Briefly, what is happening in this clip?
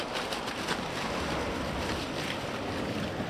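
Surf washing against jetty rocks and wind buffeting the microphone, with scattered rustling and small clicks as a soft cooler bag is rummaged through.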